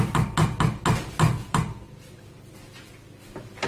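Wooden spoon knocking against the side of a stainless steel soup pot while stirring: a quick run of about eight knocks in the first two seconds, then two softer ones near the end.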